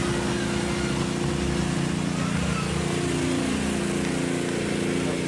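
An engine running steadily at constant speed, a continuous even hum, with a faint falling tone about two and a half to three and a half seconds in.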